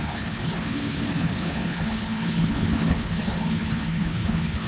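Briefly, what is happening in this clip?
Steady workshop machine noise.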